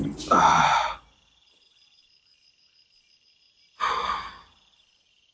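A man breathing out heavily twice, a long breath near the start and a shorter one about three and a half seconds in, over a steady high-pitched insect trill.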